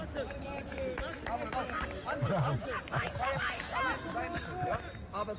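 Scattered shouts and calls of youth footballers and sideline spectators, with two sharp knocks of a football being struck about a second in.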